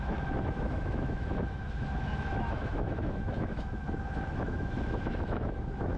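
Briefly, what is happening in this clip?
Steady noise of a sailboat motoring under way: wind buffeting the microphone over a low engine rumble, with a faint steady high whine.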